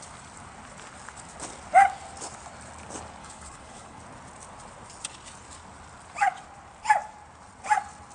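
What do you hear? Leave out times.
A dog barking in play.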